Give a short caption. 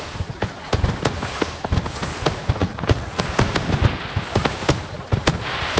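Aerial firework shells bursting overhead: many sharp bangs in quick, irregular succession.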